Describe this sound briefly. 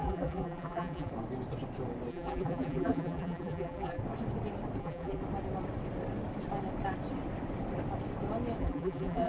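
Steady engine and road noise inside a lorry cab cruising at about 43 mph, with radio talk faintly underneath.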